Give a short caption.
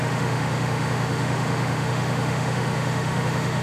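A vehicle engine running steadily at constant speed: a loud, even low hum that does not change in pitch or loudness.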